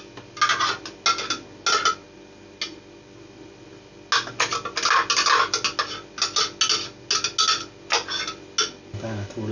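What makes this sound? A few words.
blender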